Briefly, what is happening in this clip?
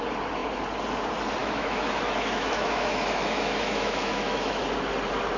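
DB Class 233 'Ludmilla' diesel locomotive with its twelve-cylinder Kolomna 12D49M engine, hauling a freight train of tank wagons.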